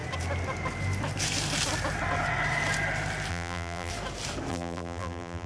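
Chickens clucking while they forage, with dry leaves rustling as they scratch and peck, and a drawn-out call from about one and a half seconds in.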